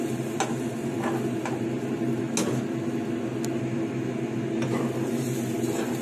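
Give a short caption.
Eggs and shallots sizzling in oil in a nonstick pan as a utensil stirs and scrapes them.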